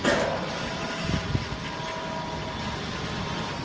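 Truck-mounted hydraulic loader crane running as it lifts a load off the flatbed: a steady mechanical hum with a faint steady whine. A short sharp burst of noise comes about a quarter of a second in.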